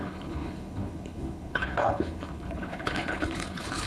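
Forks clinking and scraping on plates during a meal, with a louder clink about two seconds in.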